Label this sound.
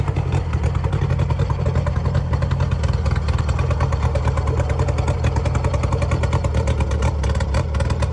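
outboard motor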